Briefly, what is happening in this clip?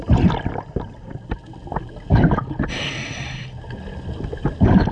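Scuba diver breathing through a regulator underwater.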